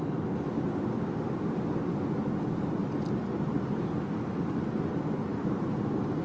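Steady road and engine noise of a car cruising at speed on an expressway, heard from inside the cabin.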